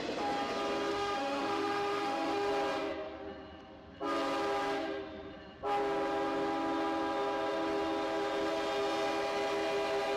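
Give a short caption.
Freight train's autorack cars rolling past on the rails, a steady rumble with a faint ringing squeal.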